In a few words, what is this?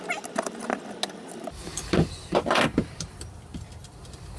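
dog; metal parts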